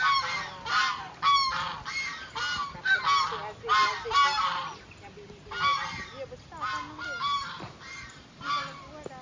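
A flock of white domestic geese honking over and over, calls overlapping at times, with a brief lull near the end before they start up again.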